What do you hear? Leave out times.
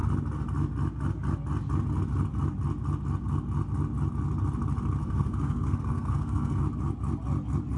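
Chevrolet Camaro engine with an aftermarket cam, idling through its exhaust with a choppy, pulsing beat.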